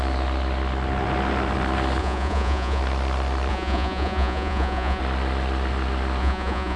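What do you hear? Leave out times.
Paramotor engine and propeller running steadily in flight, an even drone that holds one pitch throughout.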